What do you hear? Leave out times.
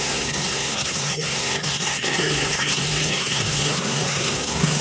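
Vibrating flour sifter running steadily: its vibrator motor hums low and even under a constant hiss as the round stainless-steel screen shakes.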